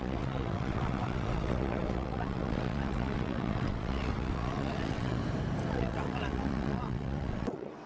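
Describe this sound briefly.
Steady low drone of a ferry's engine mixed with wind on the microphone, with voices talking in the background.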